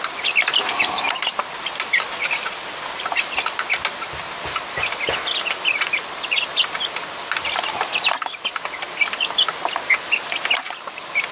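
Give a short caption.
Small flock of hens clucking softly while pecking spaghetti from a plastic fridge-door shelf, their beaks tapping it in quick irregular clicks.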